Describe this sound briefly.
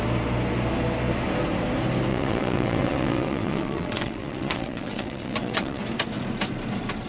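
Diesel machinery running while big bags are loaded onto a trailer.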